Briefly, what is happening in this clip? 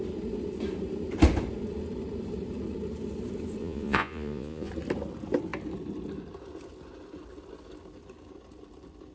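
Electric kettle heating water.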